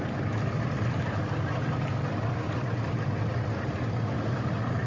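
A pair of Yamaha outboard motors running steadily, heard from aboard the boat as a constant low engine drone.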